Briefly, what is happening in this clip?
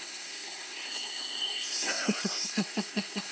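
A steady rushing hiss of outdoor ambience.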